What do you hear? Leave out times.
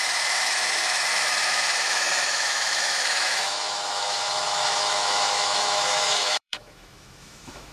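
Small bench belt sander grinding a steel cleaver blank, a steady rasping hiss of abrasive belt on metal.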